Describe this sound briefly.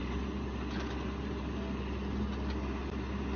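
Caterpillar 416F backhoe loader's diesel engine running steadily under load while it digs with the backhoe arm.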